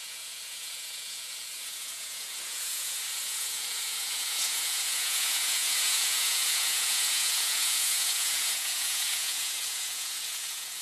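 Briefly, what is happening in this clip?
Sliced raw potatoes frying in a hot pan.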